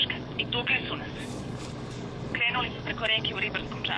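A person's voice heard over a telephone line, thin and narrow, in short phrases with pauses, over a faint steady low hum.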